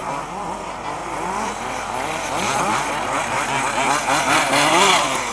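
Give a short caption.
Several 1/5-scale off-road RC cars' small two-stroke petrol engines racing, their pitches constantly rising and falling as the cars rev and ease off through the corners.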